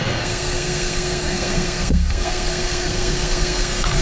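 Steady whirr with a faint hum from the powered-on Ender 3 V2 Neo 3D printer, coming on about half a second in. About two seconds in, a single sharp knock with a brief gliding whine as the print head and bed, their stepper motors disabled, are pushed by hand. A few light ticks follow near the end.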